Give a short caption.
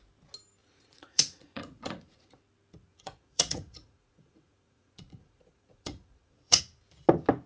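Glock 17 Gen4 pistol being reassembled and worked by hand: sharp metal clicks and clacks come in short scattered groups.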